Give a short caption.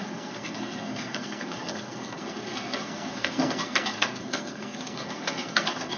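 Wire balloon whisk beating a thick mixture in a stainless-steel bowl.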